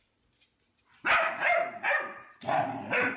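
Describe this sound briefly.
Young dog barking in bunches of two to five barks with quiet pauses between, demand barking at its empty metal food bowl.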